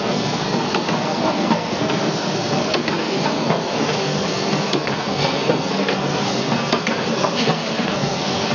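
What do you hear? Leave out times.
Automatic wire-forming machines running together, a steady mechanical clatter with many sharp, irregular metallic clicks as they feed, bend and coil steel wire.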